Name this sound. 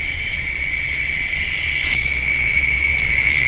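insects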